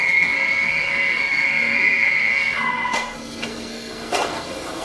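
The motor of a CWS self-cleaning toilet seat unit whines steadily while it sanitizes the seat after a flush. Under three seconds in it winds down with a falling pitch. A few clicks and knocks follow.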